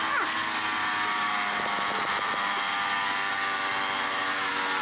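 Small portable electric air compressor running steadily, pumping air into a compressed-air rocket launcher's pressure chamber to charge it for a launch.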